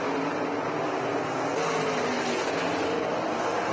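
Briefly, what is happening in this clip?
Winged sprint cars racing on a dirt oval, several engines running together at speed.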